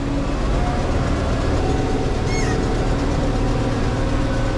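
Tractor engine and round baler running steadily, heard from inside the tractor cab.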